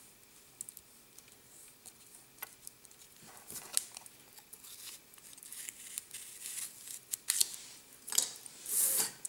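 Kinetic sand being crumbled by hand and scraped off a plastic castle mould with a plastic spatula: soft crumbly rustling with a few light clicks, then louder short scrapes and plastic taps over the last few seconds.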